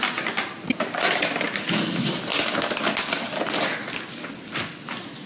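Sheets of notepaper rustling and crinkling as they are handled, with a sharp tap about a second in.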